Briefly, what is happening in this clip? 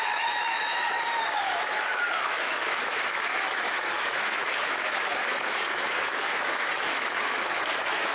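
Large audience applauding steadily and at length, a dense even clatter of many hands clapping.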